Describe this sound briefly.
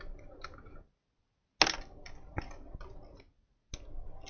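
Small precision screwdriver clicking and scraping against the plastic earcup of a pair of headphones as it is worked into the housing to open it: a run of light clicks.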